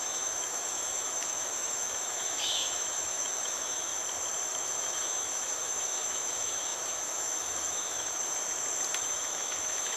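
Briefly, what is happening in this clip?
Steady, high-pitched chorus of tropical insects, unbroken throughout.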